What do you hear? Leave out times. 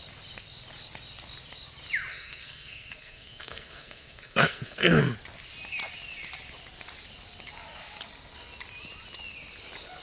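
Steady high-pitched chorus of insects such as crickets or cicadas in roadside forest, with scattered faint bird chirps.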